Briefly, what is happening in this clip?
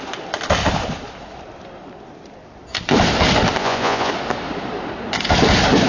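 Sanseverese-style daytime fireworks batteria: a rapid, continuous barrage of firecracker and aerial-bomb bangs, like machine-gun fire.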